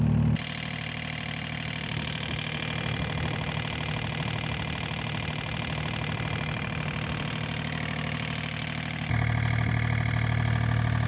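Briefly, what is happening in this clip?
Komatsu PC35MR-2 mini excavator's diesel engine idling steadily. Its level shifts abruptly a few times.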